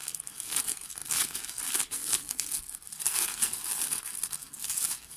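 Thin plastic air-cushion packaging film crinkling and rustling in the hands as it is cut with scissors and pulled apart, an irregular run of crackles.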